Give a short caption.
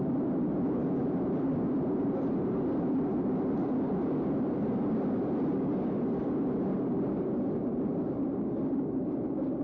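Madrid Metro Series 8400 train heard from inside the passenger car as it runs through the tunnel: a loud, steady rumble from the wheels on the rails, with faint light ticks now and then.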